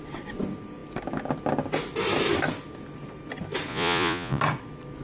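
Small plastic clicks and scraping as a pluggable screw-terminal connector is worked loose from the X-motor socket of an OpenBuilds BlackBox CNC controller, with one sharp click near the end.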